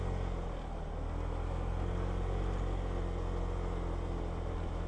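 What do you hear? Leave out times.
Motor vehicle engine running at a steady low drone while driving uphill, with no change in pitch or loudness.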